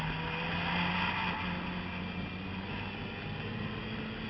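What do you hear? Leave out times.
Turbocharged race car engine heard from inside the cabin, held at high revs in third gear under load through a lap, its note rising and falling a little with the throttle.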